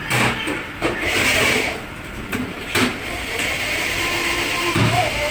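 Three sharp knocks about two and a half seconds apart, the first the loudest, with a short rasping scrape after it: hardware being fitted inside an aluminium kitchen cabinet.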